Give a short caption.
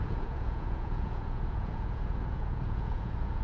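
Triumph Speed Twin's parallel-twin engine running steadily at road speed under wind and road noise.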